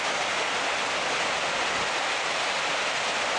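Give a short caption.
Marmore Falls (Cascata delle Marmore) in full flow: a steady rush of falling water, hissy and even, with little deep rumble.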